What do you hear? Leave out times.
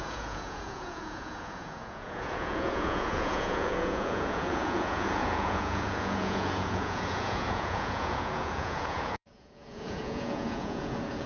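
Articulated trams, Tatra KT4D type, running past at close range: a steady rail rumble with a whine that glides up and down in pitch as they accelerate and brake.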